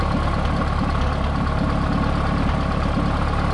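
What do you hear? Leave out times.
1942 Farmall M's four-cylinder gasoline engine running through a stainless steel straight-pipe exhaust.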